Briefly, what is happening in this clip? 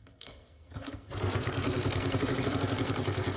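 Dison DS 5942 two-needle walking foot industrial sewing machine stitching through thick leather.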